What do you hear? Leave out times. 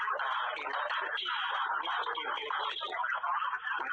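Played-back recording of a conversation, the voices muffled, thin and noisy with no bass, so the words are hard to make out.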